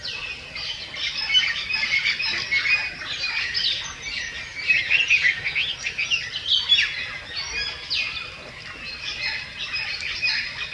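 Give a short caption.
Birds chirping and twittering.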